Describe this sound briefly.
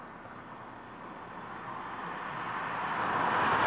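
A car passing by on the road.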